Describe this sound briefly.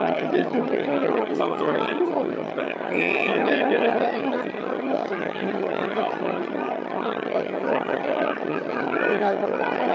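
Indistinct chatter and calls from spectators and players on the ground: a steady babble of voices with a few louder shouts now and then.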